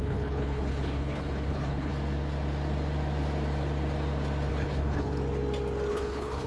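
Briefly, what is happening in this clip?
Solis 22 compact tractor's Yanmar diesel engine running steadily under load while driving a Zeppelin Kalahari 125 flail mulcher shredding grass and weeds.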